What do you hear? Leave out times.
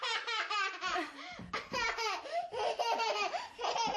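A toddler and a man laughing hard together, the child's laugh coming in quick repeated pulses.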